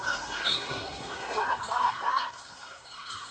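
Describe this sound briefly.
A basketball being dribbled and bouncing on a hardwood gym floor during a game, with players and spectators calling out, all echoing in a large hall.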